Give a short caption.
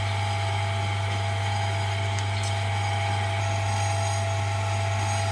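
Electric potter's wheel motor running with a steady low hum and a thin whine, while a small clay pot is thrown on it.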